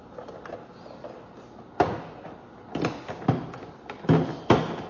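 Hard plastic toy pieces being handled on a tabletop: a quiet stretch, then about five sharp knocks and clicks in the second half.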